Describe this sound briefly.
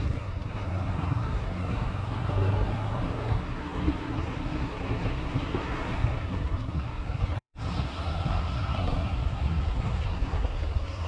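Motorcycle engine running as the bike rides along, heard close up from the handlebars.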